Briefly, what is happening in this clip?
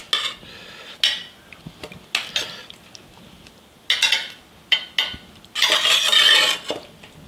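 Metal serving spoon clinking and scraping in a stainless steel saucepan and against a china platter as chicken, yam and sauce are spooned out: a string of separate sharp clinks.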